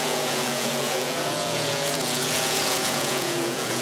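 Dirt-track Sport Mod race cars' V8 engines running hard at high revs as two cars race past, the pitch wavering slightly as they drive through the turn and down the straight.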